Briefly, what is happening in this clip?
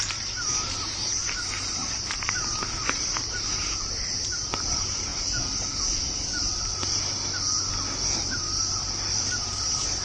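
Rural outdoor ambience.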